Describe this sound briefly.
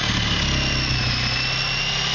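Electric drill running at a steady full-speed whine while boring a hole in the wall for the cable run.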